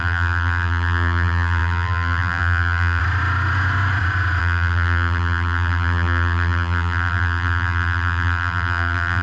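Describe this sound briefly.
Winged open-wheel race car's engine heard close up from onboard, running loud and steady at racing speed.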